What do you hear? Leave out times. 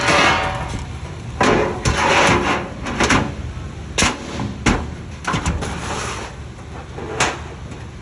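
Sheet-metal filing cabinet panels being handled and fitted together.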